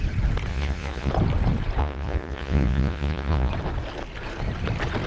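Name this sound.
wind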